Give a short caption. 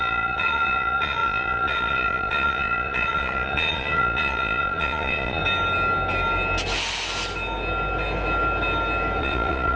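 Diesel-hauled train running past, a steady low rumble of locomotive engines and rolling cars, broken by a few abrupt cuts.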